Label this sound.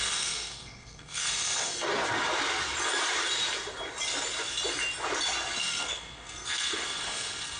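clinking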